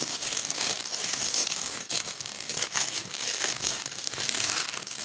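Plastic cosmetics packaging rustling and crinkling as items are rummaged through, a continuous crackly rustle with many small clicks.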